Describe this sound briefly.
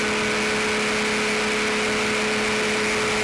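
Powered parachute's engine and propeller running steadily at takeoff power through the ground roll, liftoff and climb-out. It is a loud, even drone holding one pitch, heard close to the engine from the pilot's seat.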